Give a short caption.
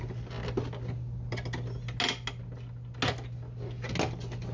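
Plastic snap clips of a printer's side cover clicking and snapping as they are pried loose with a screwdriver.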